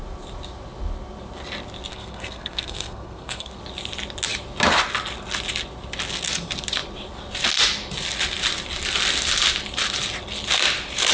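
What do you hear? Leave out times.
Plastic cling wrap crinkling and crackling in irregular bursts as it is folded around a lump of cookie dough and pressed down by hand.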